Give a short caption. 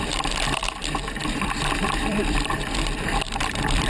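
Mountain bike ridden fast over a rough dirt trail: tyres crunching on the ground and the bike clattering over bumps in many short knocks, over a steady rush of air on the camera's microphone.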